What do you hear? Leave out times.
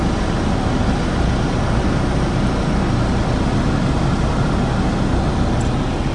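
Steady vehicle and traffic noise heard from inside a car.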